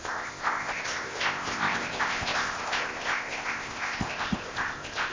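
Audience applauding: many hands clapping at once, starting just after the beginning and keeping an even level.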